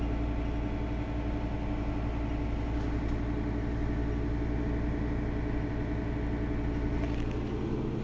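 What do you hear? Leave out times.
Mercedes-Benz Citaro city bus's diesel engine idling steadily while the bus stands at a stop.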